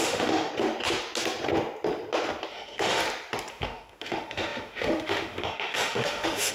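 Scissors snipping and jabbing at a cardboard toy box: an irregular run of short clicks and taps, several a second, with one louder sharp crack near the middle.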